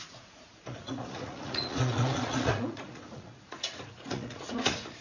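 Electric domestic sewing machine stitching through thick denim bias-binding strips in two short runs, starting about a second in, with a sharp click just before.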